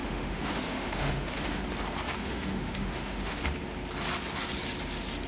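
Plastic courier mailer bag rustling and crinkling in a run of short crackles as it is torn open and a foam-wrapped part is pulled out, with a steady low hum underneath.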